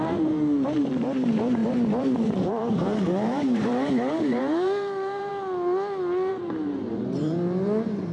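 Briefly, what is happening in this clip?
Stunt sport motorcycle's engine revving up and down in quick throttle blips as the rider balances tricks.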